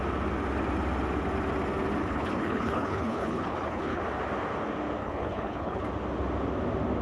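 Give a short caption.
A Class 43 HST diesel power car and its coaches running along the platform in a steady, continuous rumble.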